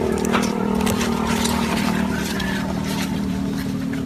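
Steady drone of an engine running at an even speed, with a few light clicks and rustles of leaves.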